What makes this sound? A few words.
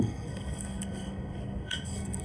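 glass beaker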